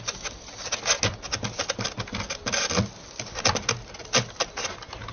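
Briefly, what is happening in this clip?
Handling noise from foam model-airplane parts: irregular clicks, taps and rustles as styrofoam pieces and bamboo skewers are fitted together.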